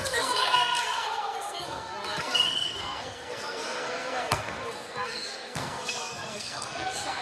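Indoor volleyball rally in a large echoing gym: sharp hits of the ball, the loudest right at the start with a spike at the net and another about four and a half seconds in, over players' calls and chatter.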